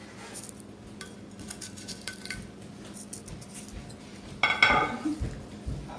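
A spoon stirring thick yogurt and spice paste in a ceramic bowl, with light taps and scrapes against the bowl's side and a louder run of scraping and clinking about four and a half seconds in.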